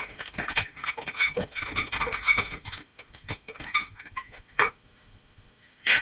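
Wire whisk stirring a thin mixture of water, yeast and sugar in a bowl, its wires ticking rapidly against the bowl's sides. The stirring stops about four seconds in; a single sharp clink follows near the end.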